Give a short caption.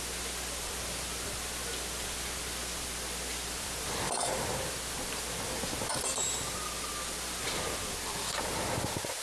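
Steady background hiss with scattered small clicks and clinks of fine metal tools, such as tweezers, being handled at a microsoldering bench.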